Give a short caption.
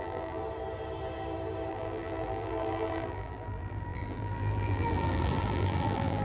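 Norfolk Southern AC44C6M diesel locomotive's air horn sounding three blasts.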